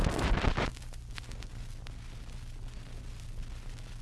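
Surface noise from a 1948 Audiodisc acetate home recording disc playing at 78 rpm: a burst of loud crackles and pops in the first second, then steady hiss over a low hum.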